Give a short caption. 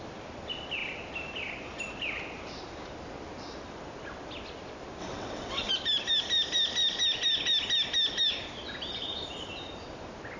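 Eurasian wryneck singing.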